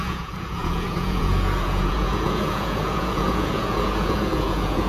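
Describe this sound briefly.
JCB backhoe loader's diesel engine running steadily as the machine drives over the soil.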